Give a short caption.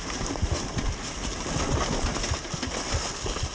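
Adventure motorcycle coming down a steep, rough descent at low revs.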